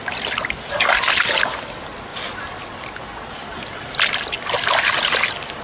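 Shallow ditch water sloshing and splashing as hands grope along the muddy bottom, in two short spells, about half a second in and again about three and a half seconds in.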